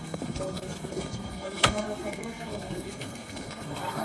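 Indistinct voices talking in the background, with one sharp click or knock a little under two seconds in.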